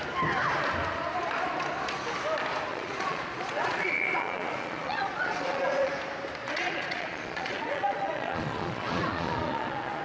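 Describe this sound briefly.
Ice hockey game sound in an indoor rink: scattered voices and calls from players and spectators over repeated sharp knocks of sticks and puck, with the noise of skates on ice.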